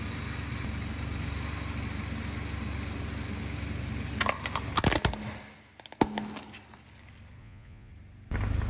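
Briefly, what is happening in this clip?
Car tyre rolling slowly onto plastic candy toys and crushing them, with several bursts of cracking and crunching plastic over the low rumble of the car's idling engine.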